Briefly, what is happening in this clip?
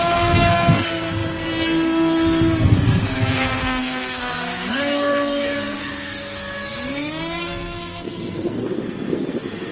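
Radio-controlled model's motor and propeller whining.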